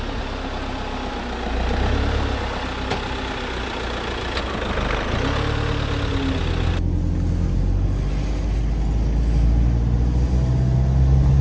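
Fiat Ducato camper van's engine pulling away and driving at low speed, its pitch rising as it speeds up about five and a half seconds in. From about halfway it is heard from inside the cab as a steady engine hum.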